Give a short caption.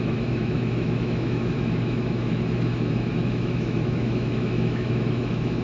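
Steady low electrical hum of reef aquarium pumps running, unchanging throughout.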